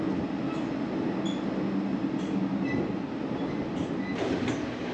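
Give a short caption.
Passenger train running along the track.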